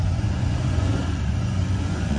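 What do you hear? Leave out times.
GMC Sierra HD pickup's engine working hard under load while towing a stuck motorhome out of soft sand, its revs rising and dropping back several times as the tyres spin and dig in.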